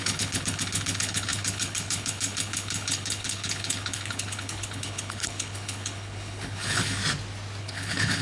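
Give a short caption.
Fleischmann 105 toy steam engine running after its flywheel is flicked over: a rapid, even chuffing that builds up.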